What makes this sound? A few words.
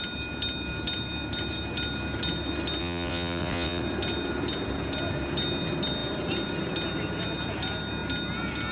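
crossing bell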